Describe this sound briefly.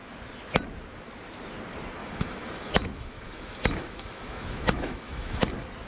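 Knife chopping meat, mincing it for laab.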